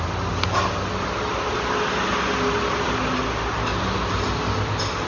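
Steady low background rumble and hiss of the surroundings, with a faint click about half a second in.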